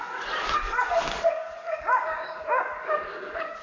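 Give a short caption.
Hunting dogs baying on a wild boar hunt.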